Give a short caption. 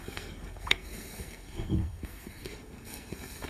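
Close-miked eating sounds: crisp bites and crunchy chewing of a toasted sandwich.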